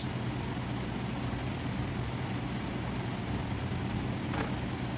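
Steady low machine hum of a workshop, with a faint metallic click about four and a half seconds in as a long steel tool goes down into the wheel hub.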